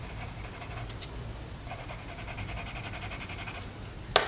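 A drawing pencil scratching faintly on paper as dark tones are laid into a charcoal mid-tone ground. A short, sharp knock near the end is the loudest sound.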